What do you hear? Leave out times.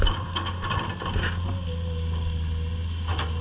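Komatsu PC210 hydraulic excavator's diesel engine running steadily under varying load, with a thin steady whine and scattered knocks and rattles from the machine at work.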